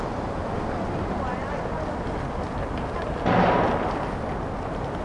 Chome Kita 1 Jōnishi, Chūō-ku, Sapporo-shi, Hokkaidō, Japan - Sapporo Clock Tower strikes 12...
This US-style clock tower was installed in 1878; Sapporo was a city built with the help of the American government and this is the oldest building there.